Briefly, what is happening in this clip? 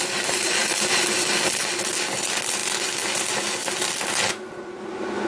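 Stick (arc) welding.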